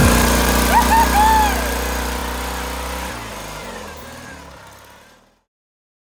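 Off-road riding mower's engine running, with a few short whooping shouts about a second in. It all fades out to silence by the end.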